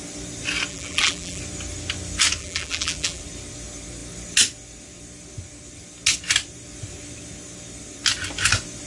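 Sharp metal-and-polymer clicks and clacks of a Smith & Wesson M&P Shield .45 ACP pistol being reassembled and worked by hand, as the slide goes back onto the frame and the parts snap into place. About ten separate clicks come at uneven intervals, some in quick pairs.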